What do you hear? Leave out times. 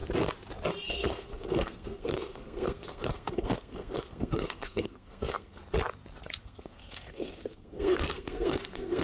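Close-miked mouth crunching and chewing of blended shaved ice.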